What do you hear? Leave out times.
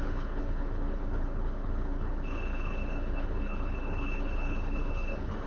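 Mercedes-Benz Citaro city bus engine idling steadily while the bus stands at a stop.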